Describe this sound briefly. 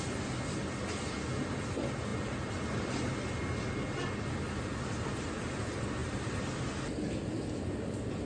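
Steady rumbling noise of a commercial Chinese gas range heating a wok of water under a bamboo steamer, with the steam running.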